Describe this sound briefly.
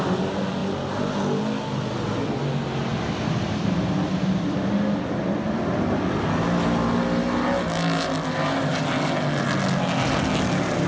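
Several super truck race trucks lapping a paved short oval at racing speed. Their engines drone continuously, and the notes rise and fall as trucks pass one after another.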